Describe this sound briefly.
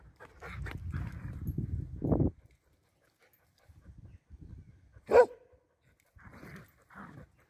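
A dog panting close to the microphone.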